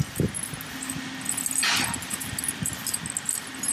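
Metal leash clips and collar tags on two small leashed dogs jingling lightly as they move about on grass, with a brief hissing rustle about two seconds in.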